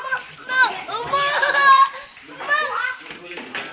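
Children's voices chattering and calling out in high pitch, loudest about two seconds in.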